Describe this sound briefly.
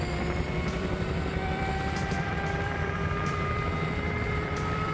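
Race semi truck's twin-charged engine, supercharged and turbocharged, running hard under load as the truck climbs. A steady rumble with a high whine held over it throughout.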